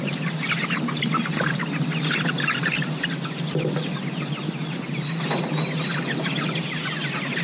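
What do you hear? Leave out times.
A large flock of five-week-old pasture-raised broiler chickens clucking and peeping in a steady, busy chatter.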